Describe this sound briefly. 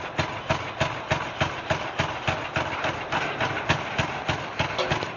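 Fairbanks-Morse 346 oilfield engine running steadily on a pumping unit.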